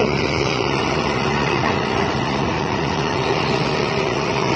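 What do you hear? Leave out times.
Kobelco SK200 excavator's diesel engine running steadily under load as it digs.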